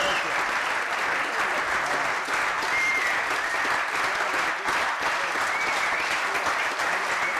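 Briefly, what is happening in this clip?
A roomful of people applauding steadily.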